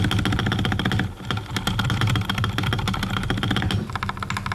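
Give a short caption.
Typing on a Feker IK75 75% mechanical keyboard built with lubed Novelkeys Silk Milkshake linear switches, tall MT3 keycaps, a steel plate and foam-filled case: a muted, deadened keystroke sound with little thock or clack.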